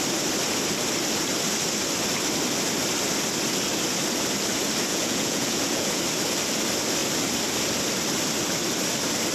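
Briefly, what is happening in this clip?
Shallow water running in a thin sheet over stone paving, a steady, even hiss.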